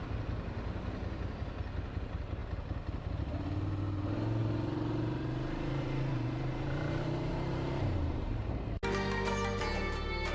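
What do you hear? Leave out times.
Ducati Monster 696 air-cooled L-twin motorcycle engine under wind rush that fades as the bike slows.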